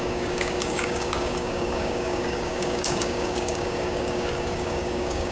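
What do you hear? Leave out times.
Fish broth boiling in a clay pot, a steady bubbling hiss, with a few faint clicks of metal kitchen tongs.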